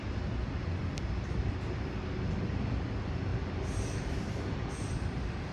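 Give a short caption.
Toronto subway train running through a tunnel, heard from inside the car: a steady rumble of wheels on rail and running gear.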